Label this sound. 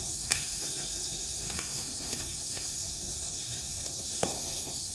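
object handling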